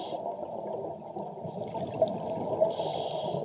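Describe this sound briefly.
Scuba diver breathing through a regulator underwater.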